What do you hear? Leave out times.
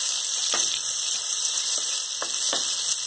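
Butter melting and sizzling in a hot kadhai, heating for a tadka.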